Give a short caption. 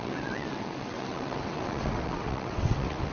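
Ocean surf breaking on the beach, a steady rushing wash, with wind buffeting the camcorder microphone in low gusts.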